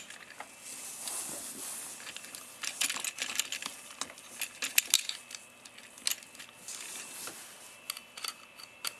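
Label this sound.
screwdriver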